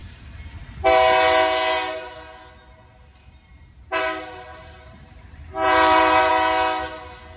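Diesel locomotive air horn sounding a long blast, a short blast and another long blast, the close of a grade-crossing signal, over a steady low rumble.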